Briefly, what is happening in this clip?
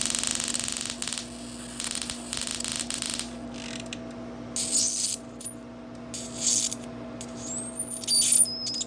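High-voltage arc from a homemade single-transistor flyback driver with a voltage tripler, drawn with a screwdriver probe.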